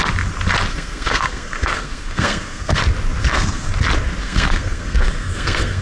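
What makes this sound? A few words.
footsteps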